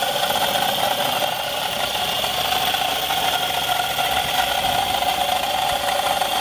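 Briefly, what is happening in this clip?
Macroza electric wall chaser running steadily, its motor whine held at a constant pitch as it cuts a vertical channel into a pumice-block wall.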